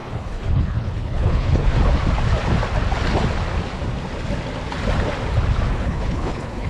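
Wind buffeting the microphone with a heavy low rumble, over the rushing wash of surf on a sandy beach.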